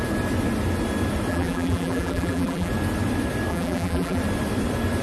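Loud, steady drone of ship's engine room machinery, with a faint steady high whine over it.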